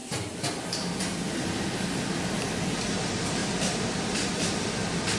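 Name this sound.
factory machinery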